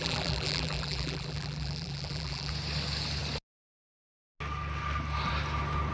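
Sea water washing and sloshing against shore rocks, over a steady low hum. The sound drops out completely for about a second near the middle, and a faint steady high tone runs after the gap.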